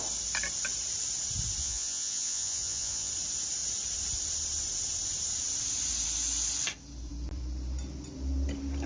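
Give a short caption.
Afghan kazan pressure cooker venting steam through its lid valve, held open to release the pressure.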